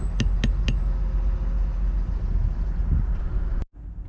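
Four light hammer taps on the metal bolts of a sailboat's self-tailing winch, quick and clinking with a short ring, about half a second to half a second in, striking the bolts to shock them loose before undoing them. A steady low rumble runs underneath and cuts off abruptly about three and a half seconds in.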